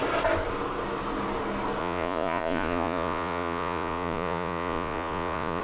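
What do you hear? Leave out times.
Steady hum of air conditioning.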